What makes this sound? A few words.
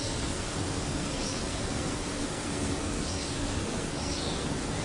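bird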